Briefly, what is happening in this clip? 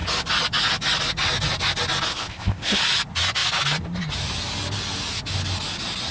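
Wooden boards and pieces being handled on a wooden workbench, rubbing and scraping against the wood surface in stretches broken by short pauses.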